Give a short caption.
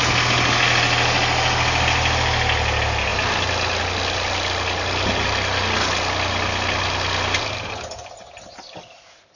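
Kubota RTV-X900 utility vehicle's three-cylinder diesel engine running as it drives up and pulls to a stop, getting louder as it comes close.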